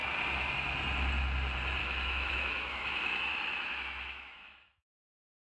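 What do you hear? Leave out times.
Radio-controlled scale model MAN tipper truck running.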